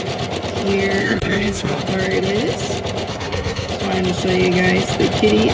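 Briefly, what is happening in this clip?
Janome MC550E embroidery machine stitching out a fill design on fleece: a fast, steady needle clatter.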